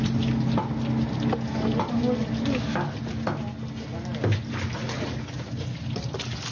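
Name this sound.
water pouring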